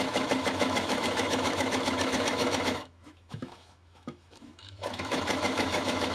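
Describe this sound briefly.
Old Jones electric sewing machine stitching canvas, its needle running in a fast, even rhythm.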